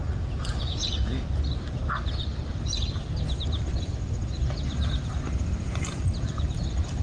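A horse moving at a walk and trot on arena sand, with soft hoofbeats under a low steady rumble. A few short high chirps come and go.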